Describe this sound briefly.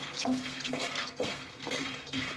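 Wooden spatula stirring peanuts roasting in an aluminium kadhai.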